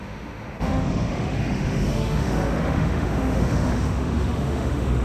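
Road traffic: cars passing on a junction, a steady rumble of engines and tyres that becomes louder about half a second in.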